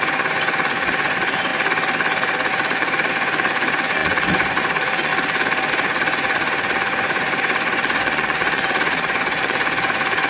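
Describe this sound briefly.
Film projector running steadily, its mechanism giving an even whirring clatter with a constant tone over it.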